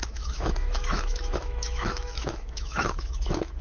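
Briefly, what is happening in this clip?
Hard ice being bitten and chewed: a dense run of sharp crunches.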